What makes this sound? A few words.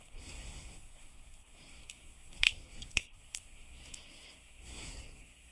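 sigh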